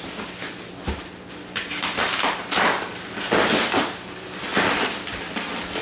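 Bubble wrap and plastic packaging rustling as parts are handled in a cardboard box, in irregular bursts that are loudest in the middle.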